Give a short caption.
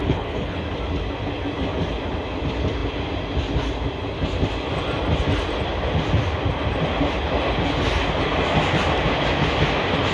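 Indian Railways ICF passenger coach running along the track through a ghat section: a steady rumble of wheels and bogie with frequent clicks and knocks.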